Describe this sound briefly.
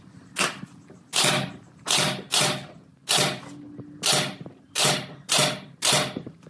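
Pneumatic nail gun firing nails into pine boards.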